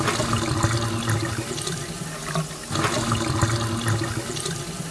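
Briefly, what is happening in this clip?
Homemade mini water pump running: a small DC motor hums while water gushes from its plastic tube and splashes onto the soil.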